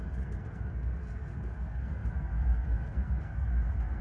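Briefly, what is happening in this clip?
Steady low rumble and rushing noise of a Shinkansen bullet train running through the Seikan undersea tunnel, heard inside the passenger cabin.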